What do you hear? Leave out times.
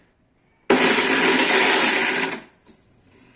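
Electric mixer grinder pulsed on and off while grinding salted peanuts for peanut butter: a short whirr that spins down.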